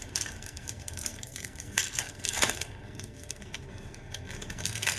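Trading-card pack wrappers crinkling and tearing as sealed packs of 2020 Elite Extra Edition baseball cards are handled and ripped open by hand, in irregular crackles, loudest a little past two seconds in and again near the end.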